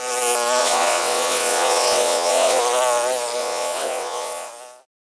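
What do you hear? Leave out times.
Insect buzzing like a bee.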